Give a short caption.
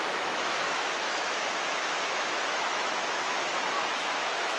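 Steady rushing of ocean surf breaking on a sandy beach.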